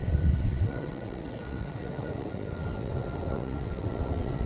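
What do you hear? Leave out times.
Jet airliner passing high overhead.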